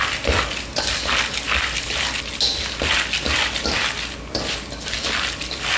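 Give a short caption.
Gloved hands mixing and squishing seasoned raw beef strips in a stainless steel bowl, a dense wet rubbing sound. After a lull, a chef's knife slices through pale fruit onto a wooden cutting board.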